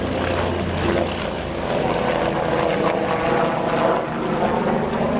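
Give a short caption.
Helicopter flying over close by.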